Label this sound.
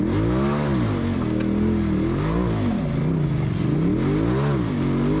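UTV engine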